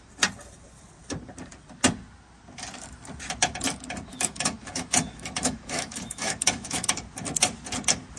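Ratchet wrench on a long extension clicking as it loosens a bolt inside a pickup truck door through an access hole: a few single clicks, then quick steady ratcheting, about three or four clicks a second, from about two and a half seconds in.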